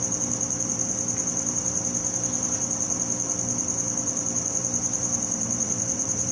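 A cricket chirping: one steady high-pitched, rapidly pulsing trill, over a faint low electrical hum.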